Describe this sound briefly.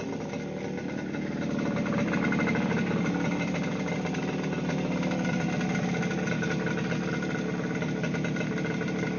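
1972 Yamaha R5's 350 cc air-cooled two-stroke parallel twin running.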